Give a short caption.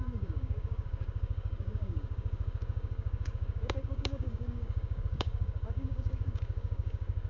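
A small motor running steadily with a fast, even low pulse.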